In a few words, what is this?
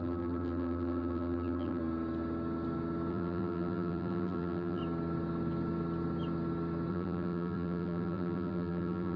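hatchling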